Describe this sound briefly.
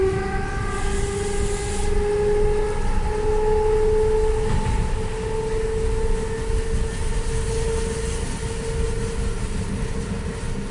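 ÖBB class 4020 electric multiple unit heard from inside the passenger car as it pulls away from a station.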